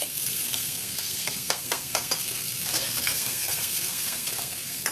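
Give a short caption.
Diced bacon frying in hot lard in a wok.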